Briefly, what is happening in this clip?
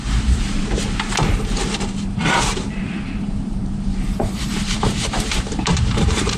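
Gloved hands handling a Nike CTR360 Maestri II soccer boot on a plywood board: scattered light taps, clicks and rubbing, over a steady low hum.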